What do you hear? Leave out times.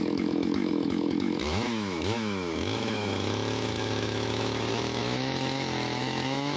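Stihl MS 661 two-stroke chainsaw running at full throttle while ripping lengthwise through a log, its pitch wavering up and down as the chain works through the wood.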